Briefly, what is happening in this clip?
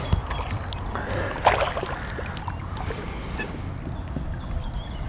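A hooked bass splashing at the surface as it is reeled in.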